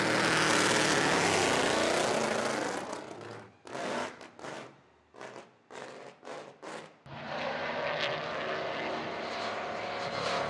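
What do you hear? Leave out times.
Mercedes-Benz W 125 Grand Prix car's supercharged straight-eight engine revved in short blips over and over.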